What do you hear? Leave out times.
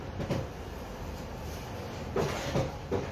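A hand-pumped forge bellows, worked by its overhead lever to blow air into a coal fire while iron heats. It gives a steady low rush of air with repeated knocks and clunks from the lever and bellows.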